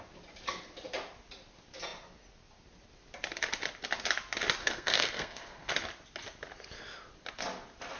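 Foil drink pouch crinkling as it is handled and spread open, a run of crisp crackles that grows busier about three seconds in.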